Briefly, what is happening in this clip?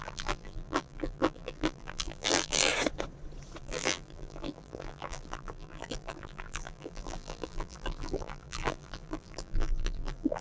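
Close-miked eating of noodles.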